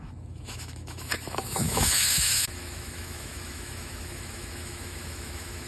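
Food sizzling in a hot pan: a loud burst of sizzle about one and a half seconds in that cuts off abruptly, then a steadier, softer hiss. A few faint clicks come before it.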